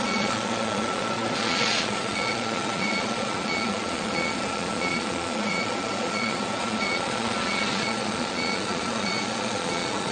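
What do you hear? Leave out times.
A laser hair removal machine running through a facial treatment: a steady rush of air from its hose and cooling, with rapid, regular beeping and a steady high tone over it.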